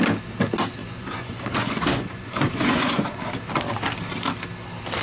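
Irregular plastic clicks, taps and rattles from hands handling the housing of an Aerus Electrolux upright vacuum around its HEPA exhaust filter and bag compartment, over a steady low hum.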